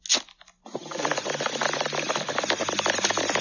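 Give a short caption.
A single sharp click.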